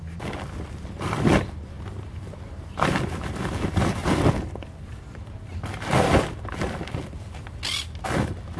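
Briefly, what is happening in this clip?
Irregular rustling and crunching of a woven plastic sack and dry grass as cut prickly pear pads are picked up and dropped into the sack, in a series of short noisy bursts.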